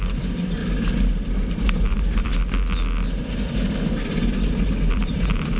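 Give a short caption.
Subaru rally car at speed on gravel, heard loud from inside the cabin: a steady, heavy engine and drivetrain rumble, with stones and gravel knocking and rattling against the underbody throughout.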